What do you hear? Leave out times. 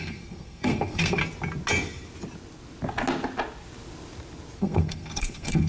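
Irregular light metallic clicks and knocks of steel rack hardware being handled: a carriage bolt, washer and lock nut fitted by hand as a tubular steel rail tube is seated in its bed-rail bracket.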